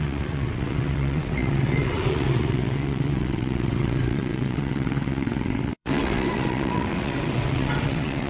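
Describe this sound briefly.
Steady low rumble of road and traffic noise on a roadside ride.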